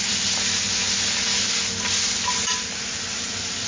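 Spinach leaves sizzling in browned butter in a non-stick frying pan as they are stirred and turned, with a few light clinks of the metal utensil against the pan.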